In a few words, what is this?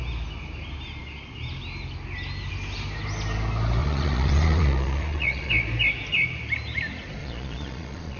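birds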